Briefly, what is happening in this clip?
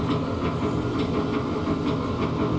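Steady, dense industrial noise drone from a rack of chained effects pedals: many held tones layered over a low hum, changing little throughout.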